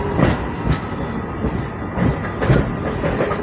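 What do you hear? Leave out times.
MMTS suburban electric multiple-unit train running on the rails, heard from its open doorway.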